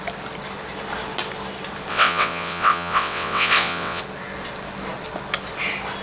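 Teeth biting and gnawing on a cooked mud crab's hard claw shell: scattered sharp cracks and clicks, with faint wet sucking. A faint steady hum runs underneath.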